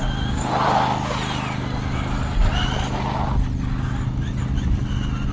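Traxxas Stampede RC truck driving off on concrete: its electric motor whines, rising and falling in pitch with the throttle, over tyre noise that swells about a second in and again about three seconds in. A steady low hum runs underneath.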